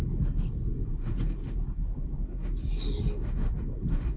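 Car driving on a city road, heard from inside the cabin: a steady low rumble of engine and tyres, with faint irregular clicks.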